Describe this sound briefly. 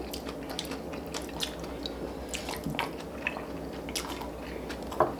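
People eating at a table: chewing and biting, with scattered clicks and clinks of cutlery against dishes at irregular moments over a steady low background hum.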